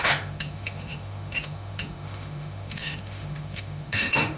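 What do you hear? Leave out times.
Kitchen clatter of dishes and cutlery.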